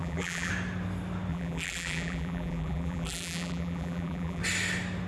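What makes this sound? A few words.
breathing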